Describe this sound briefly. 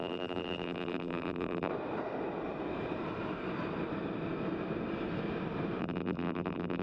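R160A subway train pulling out of a station.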